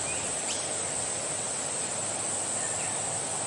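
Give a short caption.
Nature ambience: a steady high insect drone over an even hiss.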